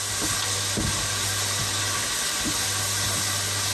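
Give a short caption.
Oil sizzling steadily as small cottage-cheese doughnut balls deep-fry in a pot, over a steady low hum. A few sharp knocks come at irregular moments as a utensil turns the balls against the pot.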